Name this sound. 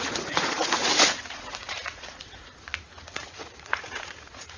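plastic bag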